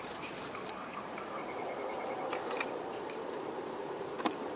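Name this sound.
cricket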